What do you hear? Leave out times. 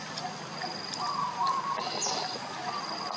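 Outdoor nature ambience with birds chirping.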